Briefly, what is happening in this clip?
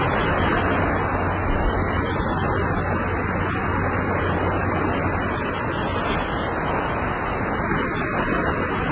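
Small waves breaking and washing up onto a sandy beach: a continuous surf hiss that swells and eases gently.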